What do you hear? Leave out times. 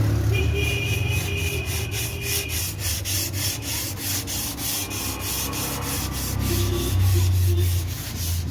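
Sandpaper rubbed by hand over body filler on a steel car door, dry sanding in quick, even back-and-forth strokes to flatten the filler before paint.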